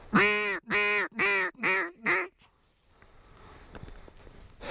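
Duck call blown by the hunter: five loud quacks in a falling series, each shorter than the last, calling to ducks that have just circled the decoys to bring them back.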